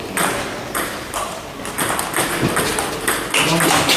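Table tennis rally: the celluloid-type ball clicking sharply off the bats and the table in an irregular series. The clicks come thickest in the last second.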